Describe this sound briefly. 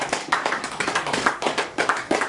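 Audience applauding.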